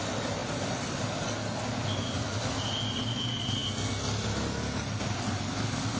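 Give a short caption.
A group of motorcycles riding past at low speed, their engines running together in a steady drone.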